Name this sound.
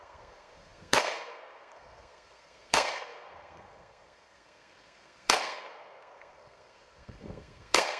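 pistol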